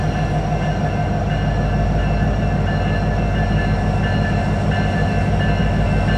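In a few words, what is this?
freight train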